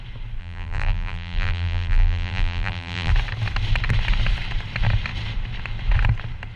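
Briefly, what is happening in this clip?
Trek Slash 29er mountain bike descending a loose dirt trail at speed: tyres hissing and crunching over dirt and gravel, with many sharp clicks and knocks as the bike rattles over bumps and a steady low rumble of wind on the microphone.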